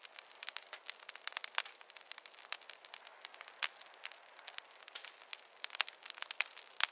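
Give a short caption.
Wood campfire crackling.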